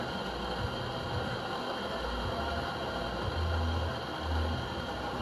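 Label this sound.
coffee grinder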